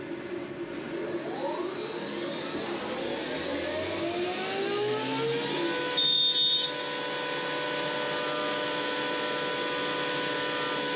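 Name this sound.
CNC milling machine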